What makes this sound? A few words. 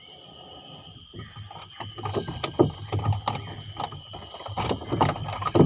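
wooden boat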